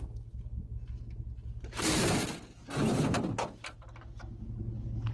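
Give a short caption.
Computer tower case being slid and set down in a pickup truck bed: scrapes and knocks.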